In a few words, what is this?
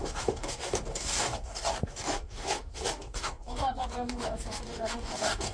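spatula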